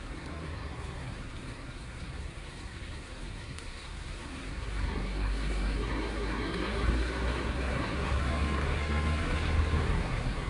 Toucheng Township, Yilan County - Rainy Day
Rainy Day, Sitting in the square in front of the temple, The traffic soundst, Binaural recordings, Zoom H4n+ Soundman OKM II
Toucheng Township, Yilan County, Taiwan, 7 November, ~14:00